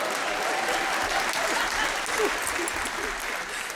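Audience applauding, with a few scattered voices calling out, easing off slightly near the end.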